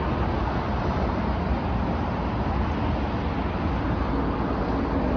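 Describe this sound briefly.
Steady low rumble and hiss of a freight train approaching in the distance, not yet close.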